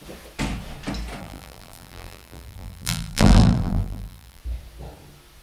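A door closing with a bang about three seconds in, the loudest sound, after a couple of lighter knocks.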